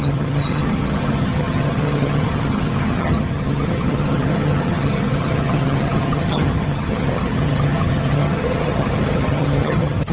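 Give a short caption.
Heavy diesel engines of a truck-mounted concrete boom pump and transit mixer running steadily while concrete is pumped.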